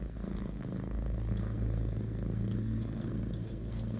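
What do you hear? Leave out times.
Calico kitten purring steadily, a close low rumble, while being stroked.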